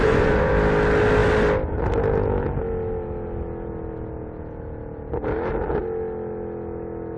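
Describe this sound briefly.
Jaguar F-Type's supercharged V8 heard from inside the cabin at high speed.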